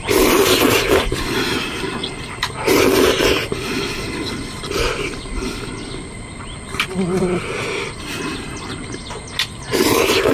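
Slurping of instant noodles in soup, eaten with chopsticks: three long slurps, the last near the end, with a few sharp clicks in between.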